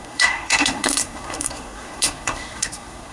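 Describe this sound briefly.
Socket ratchet wrench clicking in repeated short bursts of rapid ticks as the clutch cover bolts are turned on the flywheel, with brief pauses between bolts.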